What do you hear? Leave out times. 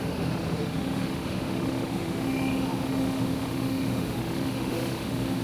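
MAN A22 single-deck diesel bus running at an interchange, with a steady low engine hum.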